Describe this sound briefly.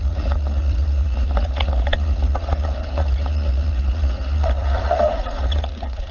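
Mountain bike ridden down a dirt forest trail: a steady low wind rumble on the camera's microphone, with tyre noise and the bike rattling over bumps.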